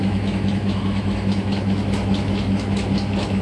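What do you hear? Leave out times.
A steady low electrical hum.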